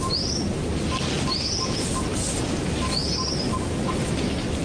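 Forest birdsong: a bird repeats a short, high, rising chirp about every second or so. A fainter, lower short note recurs several times in between, over a low steady background rumble.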